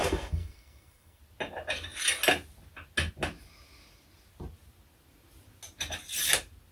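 Metal parts of a small wood lathe being handled and adjusted: the tailstock slid along the bed, with scrapes, clinks and clunks in about five short bursts.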